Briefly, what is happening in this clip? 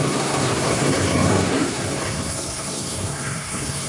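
Urad-and-rice chakli spirals deep-frying in hot oil in an iron kadai: a steady sizzle of bubbling oil.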